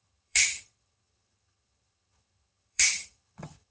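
Side cutters snipping the ends off a soldered copper wire link: two sharp snaps about two and a half seconds apart, followed by a softer thud as the cutters are set down on the bench.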